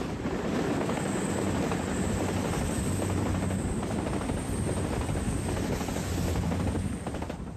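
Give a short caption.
CrossCountry Voyager diesel multiple unit passing close by, its underfloor diesel engines giving a steady low drone over the noise of its wheels on the rails.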